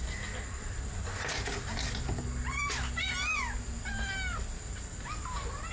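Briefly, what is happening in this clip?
Cat meowing.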